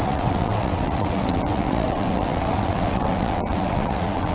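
Crickets chirping: a short chirp of three or four quick pulses repeating about twice a second, with a steady high insect whine behind it, over low wind noise on the microphone.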